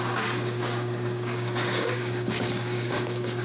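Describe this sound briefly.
Scattered faint clicks and rustles of hands handling a cardboard packaging insert while working an RC car remote out of it, over a steady low hum.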